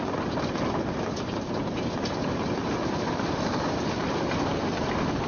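Steady rain: an even hiss with a low rumble underneath and scattered sharper drop ticks, with no change in strength.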